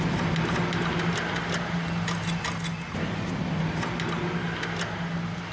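Lawn tractor's small engine running steadily, with a few light irregular clicks over it.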